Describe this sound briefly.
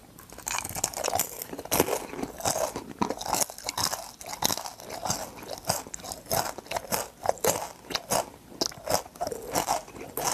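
Crunching and chewing of crisp fried crab: a quick, dense run of sharp crunches as the pieces break between the teeth.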